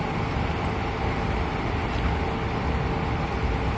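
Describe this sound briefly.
Large diesel coach engine idling, a steady low rumble with a faint even hum above it.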